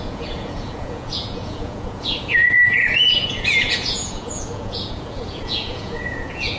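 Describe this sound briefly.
Birds chirping and singing.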